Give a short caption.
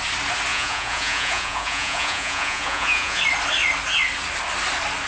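Water poured from a plastic bucket into an air cooler's metal water tank.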